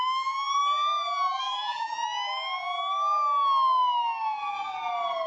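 Two ambulance sirens wailing together. Each one's pitch slowly rises and falls over a couple of seconds, and the two are out of step, so their tones cross.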